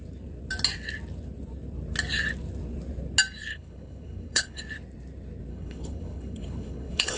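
Metal spoon and fork clinking against a ceramic dish while food is stirred and mixed, several sharp clinks a second or so apart. A steady low hum runs underneath.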